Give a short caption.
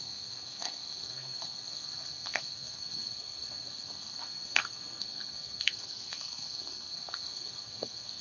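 Crickets trilling steadily, with faint soft sounds of rice being mixed by hand and a few sharp clicks of fingers and rings against the metal bowl.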